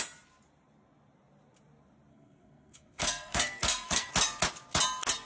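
Two revolver shots in quick succession, then a pause of about three seconds, then a rapid string of lever-action rifle shots, about four a second, with metallic clangs from the steel targets among them.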